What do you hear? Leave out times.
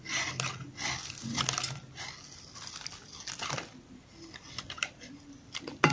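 A blade shaving and scraping a crumbly bar of soap made of leftover pieces pressed together, in a run of short crunchy strokes.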